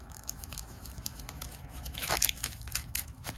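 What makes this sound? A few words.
cards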